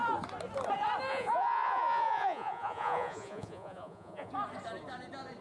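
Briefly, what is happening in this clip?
Men's voices shouting on an open football pitch during play.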